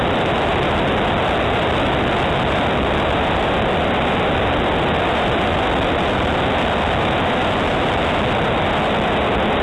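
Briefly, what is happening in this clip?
Steady, loud rush of wind and motor noise from a small camera mounted on a flying model aircraft, through take-off over grass into climbing flight.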